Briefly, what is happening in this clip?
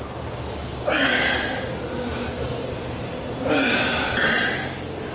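A man breathing out forcefully with effort through repeated one-arm kettlebell windmills: four hard, breathy exhales.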